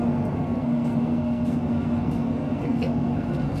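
Class 156 'Super Sprinter' diesel multiple unit's underfloor Cummins diesel engine running, heard from inside the carriage as a steady low rumble with a constant hum.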